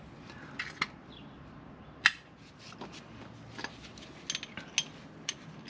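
Irregular metallic clinks of a socket wrench and socket working the nuts and bolts of a Land Rover's steel engine undershield, with a quick run of clicks about two-thirds of the way through.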